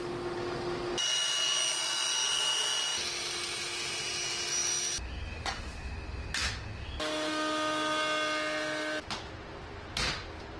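Workshop power-tool sounds cut together in pieces of about two seconds each: steady machine hums and whines, some with a high whistle, broken by a few short sudden whooshes, then cutting to dead silence near the end.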